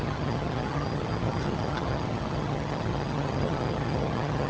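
Insects chirping in a faint, even high trill over a steady low rumble from the M7 electric train at the station.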